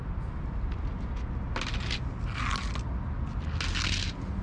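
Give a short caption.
Several short crunching, rattling bursts of dry cat kibble.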